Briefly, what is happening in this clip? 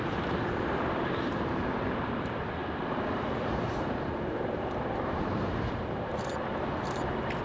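British Army Apache AH Mk1 attack helicopters flying past overhead, a steady noise of rotor blades and turboshaft engines.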